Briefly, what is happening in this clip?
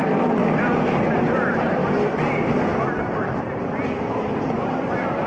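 A field of World Challenge race cars accelerating away at the race start, many engines revving and shifting up together in overlapping rising sweeps.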